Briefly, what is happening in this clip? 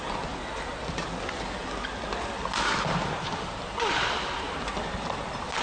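Badminton rally.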